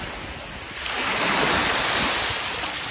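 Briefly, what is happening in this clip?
Sea waves breaking and washing up a sandy beach.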